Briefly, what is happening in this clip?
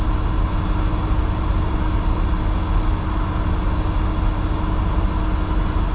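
Steady low rumble of city street traffic, cars and buses idling and crawling in a jam, with a constant hum underneath.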